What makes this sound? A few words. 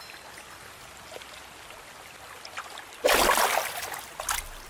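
water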